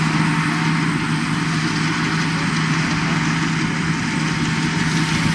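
Combine harvester running steadily: a constant engine drone with a hiss over it.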